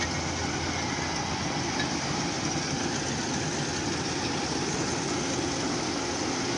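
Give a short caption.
Tracked rice combine harvester running steadily while cutting and threshing rice.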